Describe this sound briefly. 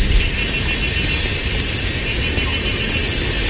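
Outdoor ambience: a steady low rumble with faint, rapid, evenly pulsed chirping high above it. The background changes abruptly a few times.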